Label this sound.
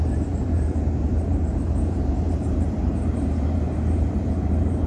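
crow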